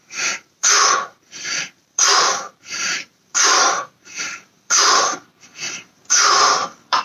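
A man breathing hard through a set of dumbbell shoulder presses: a loud, forceful exhale with each press, about one every second and a half, six in all, with a short quieter breath in between each.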